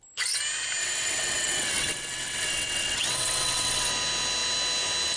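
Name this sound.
cordless drill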